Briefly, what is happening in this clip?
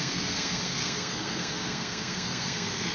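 Steady low machine hum with a constant hiss, the running noise of factory machinery.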